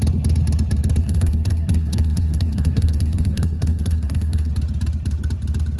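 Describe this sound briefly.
Buell XB12S Lightning's 1203 cc air-cooled V-twin idling steadily, a loud, even low-pitched beat.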